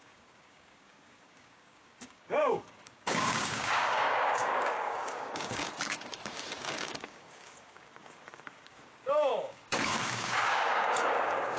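Shotgun fired at clay targets twice, about six and a half seconds apart, each time half a second after a short shouted call for the target. Each report rings out and dies away over two or three seconds.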